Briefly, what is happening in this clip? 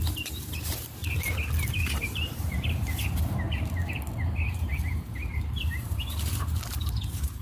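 Birds chirping repeatedly in quick short notes, over the scratching of a straw broom swept across dry pine needles and sandy ground, with a low wind rumble on the microphone.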